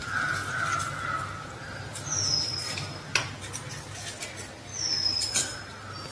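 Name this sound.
bird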